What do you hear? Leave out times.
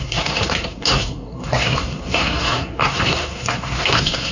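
Hands working chicken pieces through a wet yogurt-and-spice marinade, making an uneven wet squishing and sloshing as the meat is turned and rubbed.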